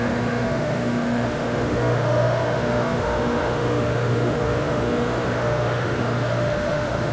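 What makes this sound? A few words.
engine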